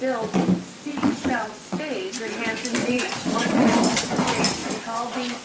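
Havanese puppy whimpering and yipping in short cries that rise and fall in pitch while it plays with a bigger dog. Metallic jingling and clicks about two and a half to four and a half seconds in come from a dog's chain collar and tag.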